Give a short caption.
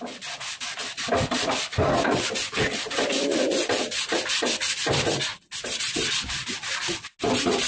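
Sandpaper rubbed by hand over the primer-coated steel fuel tank of a Honda CG125, in quick back-and-forth strokes. The strokes come in several spells with short pauses between them.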